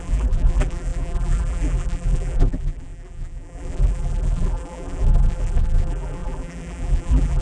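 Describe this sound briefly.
Wind buffeting the microphone in loud, gusting rumbles over the wash of ocean surf.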